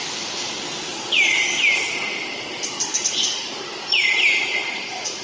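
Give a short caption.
A bird calling with short notes that slide sharply down in pitch.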